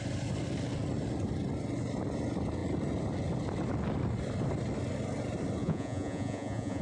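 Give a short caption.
TrailMaster MB200 mini bike's small single-cylinder four-stroke engine running steadily while riding.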